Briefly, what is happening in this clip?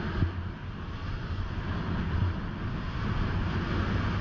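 Wind rushing over an action camera's microphone during a fast snowboard descent, mixed with the board scraping over groomed snow.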